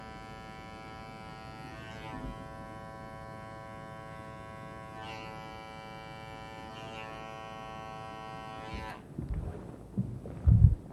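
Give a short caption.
Small electric hair trimmer running steadily with a constant hum as it cuts around the ear, with a few light clicks.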